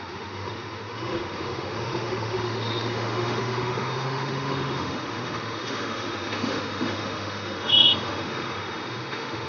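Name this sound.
backhoe loader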